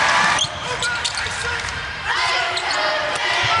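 Basketball game sound in an arena: crowd noise after a made three-pointer, then sneakers squeaking and the ball bouncing on the hardwood court.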